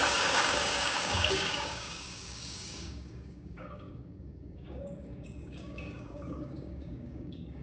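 Kohler toilet with a flushometer valve finishing its flush: the loud rush of water fades away over the first three seconds or so. The bowl then refills with a soft trickle and a few faint drips.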